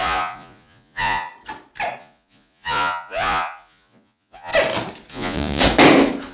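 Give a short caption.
Long-haired dachshund barking harshly in a fast, steady run of high, sharp barks, breaking off a few times.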